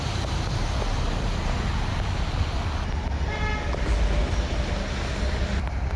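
Road traffic on a flooded street: cars driving through standing water, a steady noise of tyres in water and engines. A car horn gives a short toot about three and a half seconds in.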